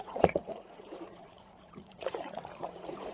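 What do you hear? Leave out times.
Canoe paddle strokes pulling through calm water.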